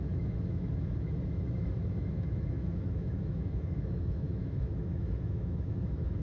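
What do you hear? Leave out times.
Embraer E190's GE CF34 turbofan engines spooling up to takeoff thrust, heard from inside the cabin.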